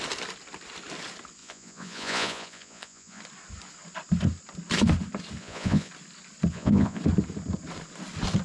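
Dry banana leaves and stalks rustling as a bunch of bananas is cut, then a run of short, low, sharp-edged sounds through the second half, loudest twice.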